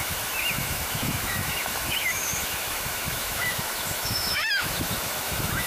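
Wild turkey gobbler gobbling once about four seconds in, a short rattling call. Faint scattered songbird chirps and a low rumble on the microphone lie beneath it.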